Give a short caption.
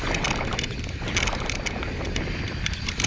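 Wind buffeting the camera microphone during a fast mountain-bike descent, mixed with the constant rattle and knocks of the bike and its tyres running over a rough dirt trail.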